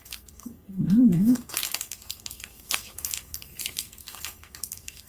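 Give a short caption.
Small clear plastic bead bag crinkling and crackling as it is worked open by hand, in many quick irregular crackles.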